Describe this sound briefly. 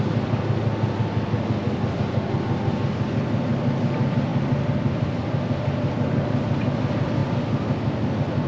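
The bulk freighter Federal Kumano's engine running with a steady low hum as the ship passes slowly close by, mixed with wind noise on the microphone.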